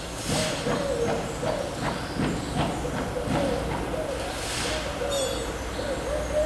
Carrer de Joan Blanques, Barcelona, España - 2020 March 23 BCN Lockdown
Recorded from a window during the Covid-19 lockdown. It's a sunny spring morning with birds singing and some movement of people, even on the face of the lockdown.
Barcelona, Catalunya, España, 24 March, 09:15